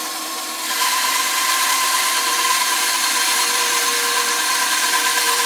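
Bandsaw cutting through a thick zebrawood blank: steady motor hum with the hiss of the blade in the wood, which grows louder about a second in and then holds steady.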